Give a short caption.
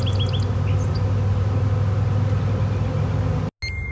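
A swarm of honeybees humming steadily around an open hive box.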